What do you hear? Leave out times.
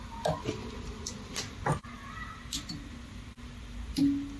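Small scissors snipping the legs of a nymph fly held in a fly-tying vise: about seven faint, sharp snips at uneven intervals.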